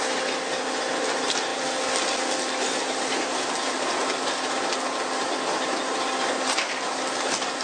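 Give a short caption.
A steady hiss of water spray and a steady machinery hum from a skipjack tuna pole-and-line boat, with frequent clattering knocks as tuna are flung onto the deck.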